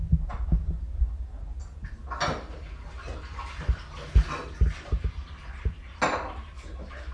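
Dishes being washed by hand in a sink: water splashing with clinks and knocks of crockery, and two louder splashing rushes, about two and a half and six seconds in.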